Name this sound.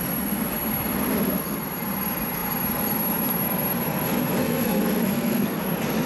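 train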